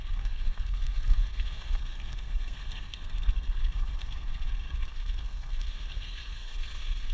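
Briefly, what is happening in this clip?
Wind buffeting a handlebar-mounted action camera's microphone on a fast mountain-bike descent, with the tyres crunching over a loose gravel track and the bike rattling.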